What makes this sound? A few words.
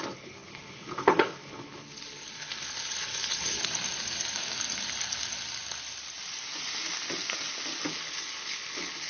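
frying vegetables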